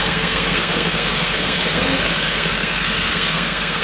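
Pressurized water jets from an undercarriage washer spraying hard against a brush truck's underside and wheels, a steady rushing hiss, with the truck's engine running low underneath as it creeps through.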